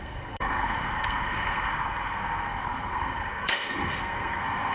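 Two shotgun shots fired at flying woodpigeons, a left-and-right about a second and a quarter apart near the end, each a sharp, loud crack.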